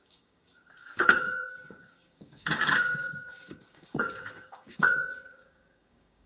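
A ringing metal object knocked four times, each clank leaving a clear ringing tone that fades within about a second.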